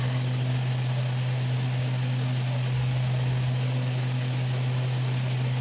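Steady low hum with an even hiss behind it, unchanging throughout, with no distinct events.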